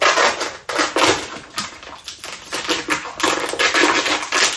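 Thin plastic packaging crinkling and rustling as it is handled and cut open with scissors, a quick, irregular run of rustles and snips.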